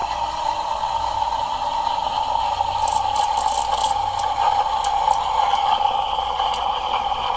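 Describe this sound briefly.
La Pavoni lever espresso machine's steam wand steaming milk in a pitcher: a steady hiss with a high, steady whistling tone.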